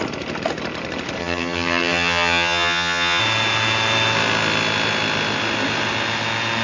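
Small engine of a hand-held power tool running rough at low speed, then revving up about one and a half seconds in and holding a steady high-speed drone.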